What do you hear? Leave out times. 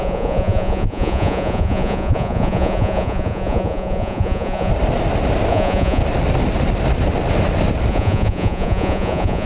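Airflow buffeting a GoPro microphone in paraglider flight.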